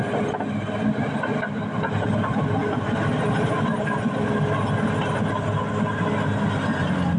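Caterpillar D6R XL crawler bulldozer working: its diesel engine running under load with the clatter of its steel tracks. Near the end the engine settles to a steadier note.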